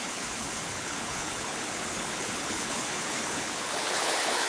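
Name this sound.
waterfall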